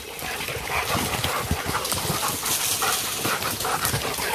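Several dogs running and playing on a dirt forest trail: irregular paw thuds on the ground and rustling.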